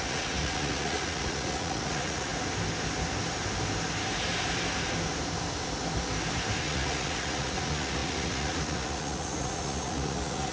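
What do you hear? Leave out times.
Hot air rework station blowing a steady hiss of air with a faint whine, heating a small surface-mount chip on a graphics card until its solder melts for removal.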